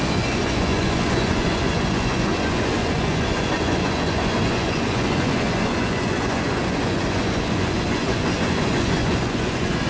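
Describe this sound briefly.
Empty coal hopper cars of a freight train rolling past: a steady rumble and clatter of steel wheels on the rails, with faint high wheel squeal.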